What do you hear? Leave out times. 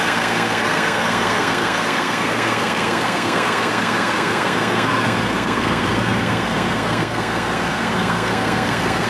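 Cummins L10 inline-six diesel engine of a 1990 Champion 740A motor grader idling steadily.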